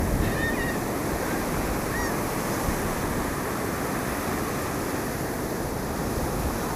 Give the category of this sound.
Soundscapes > Nature